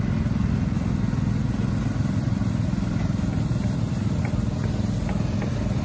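Several small engine-driven water pumps running steadily together, with water gushing from their discharge outlets as they pump a jumbo-bag cofferdam dry.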